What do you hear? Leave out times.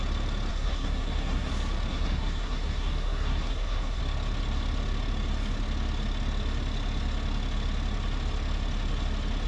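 Diesel engine of an M-B snow blower truck running steadily as the truck creeps slowly forward, with a faint steady whine over the engine note.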